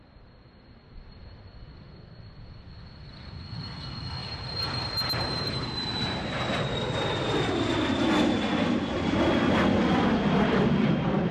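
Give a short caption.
Cessna Citation 560 business jet passing close by on departure.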